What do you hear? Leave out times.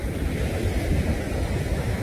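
Steady low rumble of a distant SpaceX Falcon 9 rocket climbing after launch, a continuous roar with no distinct tones.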